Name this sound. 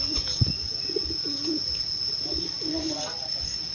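pigeon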